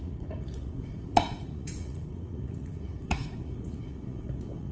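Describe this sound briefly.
Steamed mud crab being picked apart by hand at the table: a few short sharp clicks and clinks of crab shell and plates.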